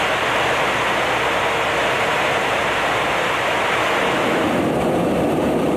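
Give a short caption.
Aircraft in flight during aerial refuelling: a steady rush of engine and wind noise.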